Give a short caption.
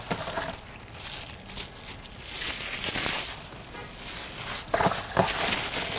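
Plastic bubble-wrap packaging crinkling and rustling as it is handled and unfolded.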